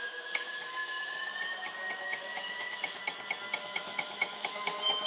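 A 48V 500W e-bike hub motor in a 700C wheel spinning up on a test bench, its whine rising steadily in pitch. A rhythmic ticking grows quicker in the second half.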